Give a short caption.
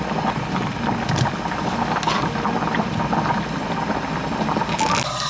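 Chef's knife slicing cherry tomatoes and basil on a wooden cutting board: a series of sharp knocks as the blade meets the board.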